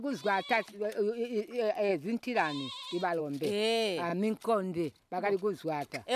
Sikalenge, Binga, Zimbabwe - Our life as women of the Great River...
Lucia Munenge visits and interviews three old ladies who live together as they were married to the same husband. Ester Muleya describes the lives of women and girls, when the BaTonga were still living at the Zambezi river. She was a girl at the time of their forceful removal from the river by the colonial government in 1957. She describes the two farming season, the Batonga used to follow at the river and the staple crops they used to plant: Maize, pumpkin and Tonga beans near the river; Millet, Maize and Sorghum far away from the river when it was flooding during the rainy season. Ester mentions and recounts the process of purifying cooking oil from roasted and pounded pumpkin seeds; using either the powder directly in cooking or, boiling the powder in water to extract the oil. Ester describes the bead ornaments which the BaTonga women and girls used to be wearing - necklaces, bungles and earrings – especially when dancing and singing.